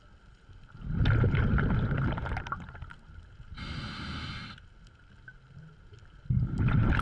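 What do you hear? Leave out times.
Scuba diver breathing through a regulator, heard underwater.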